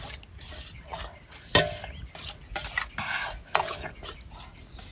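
Metal spoon stirring a wet fish-paste mixture in a stainless steel bowl: a run of short scraping, squelching strokes about two a second, with one sharp clink of spoon on bowl a little under two seconds in.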